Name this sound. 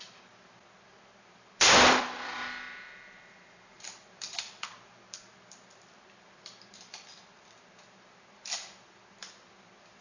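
rifle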